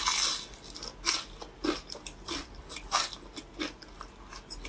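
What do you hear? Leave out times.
Close-up mouth sounds of biting and chewing a deep-fried glutinous rice cake (you zha gao) with a dark filling: its fried crust crunches in many short crisp clicks between the softer chewing.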